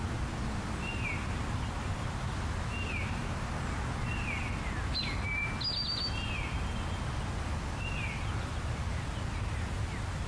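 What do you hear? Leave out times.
Wild birds singing.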